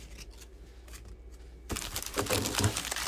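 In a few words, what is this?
card pack wrapper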